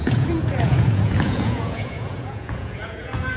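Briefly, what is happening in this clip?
A basketball being dribbled on a hardwood gym floor, repeated thuds under voices of players and spectators calling out across the gym.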